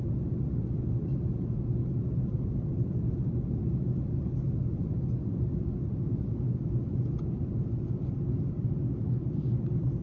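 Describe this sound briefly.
Steady low drone inside a jet airliner's cabin in flight: engine and airflow noise heard from a window seat over the wing.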